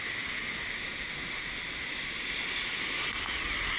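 Ocean surf washing over and around a rocky ledge, a steady wash of foaming water. Two sharp clicks come close together a little after three seconds in.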